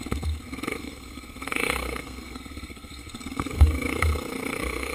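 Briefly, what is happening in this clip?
Dirt bike engine running on a rough trail, revving up and easing off several times, with sharp knocks and low thumps from the bumps.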